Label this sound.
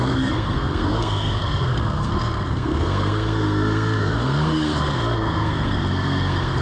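dirt bike engine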